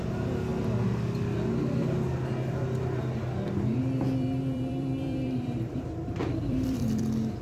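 A motor vehicle's engine running close by, holding a steady note, rising in pitch about three and a half seconds in and falling back near the end. A sharp click sounds about six and a half seconds in.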